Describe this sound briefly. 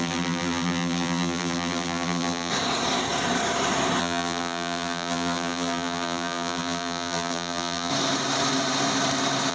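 Ruston Hornsby diesel engine running steadily under load, belt-driving a flour mill that is grinding wheat; the engine and the mill together make a loud, unbroken mechanical din.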